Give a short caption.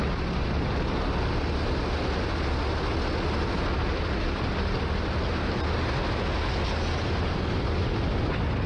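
Racing kart's engine running hard at speed, heard from a camera mounted on the kart itself. Loud and steady throughout, with no let-up.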